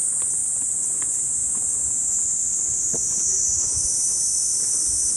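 Steady high-pitched drone of cicadas singing, shifting slightly lower about three and a half seconds in, with a few faint rustles of a mesh insect net being handled.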